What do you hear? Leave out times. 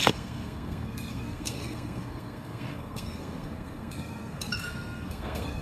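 Steady low outdoor rumble.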